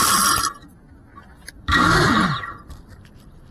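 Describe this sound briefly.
FPV quadcopter's brushless motors and propellers spinning up in short bursts while the drone sits on the ground.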